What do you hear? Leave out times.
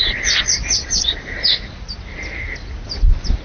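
Wild birds singing.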